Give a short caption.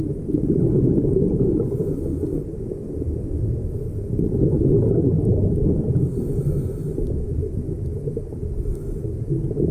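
Scuba diver's regulator breathing, heard muffled through an underwater camera housing.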